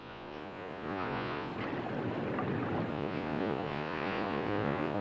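Boat under way on open sea: a steady rush of water and wash against the hull, getting louder about a second in.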